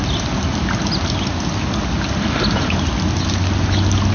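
Water trickling and dripping, with scattered drops ticking, as from rain running off a roof. A low steady hum joins about three seconds in.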